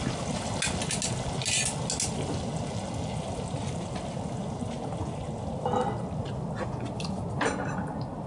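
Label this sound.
frying pan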